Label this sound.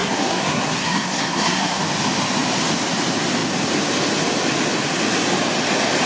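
ocean waves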